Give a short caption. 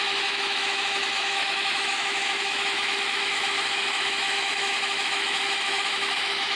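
Zoomlion combine harvester running at a steady working speed while its unloading auger discharges threshed paddy: a loud, unchanging machine drone with a steady hum.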